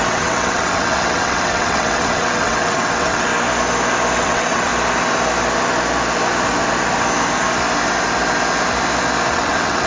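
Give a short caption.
Newman Whitney S-290-BF 36-inch planer running steadily at full speed with no stock being fed, its 50-horsepower motor and helical cutterhead giving a constant hiss with several steady whining tones.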